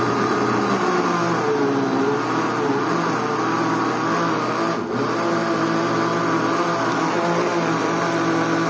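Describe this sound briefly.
Mondial Turbo countertop blender running steadily, blending a thick batter of eggs, oil, water and sour cassava starch.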